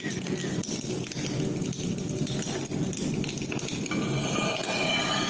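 Atmospheric black metal band playing live: a dense, steady wash of distorted electric guitar and drums, with little bass.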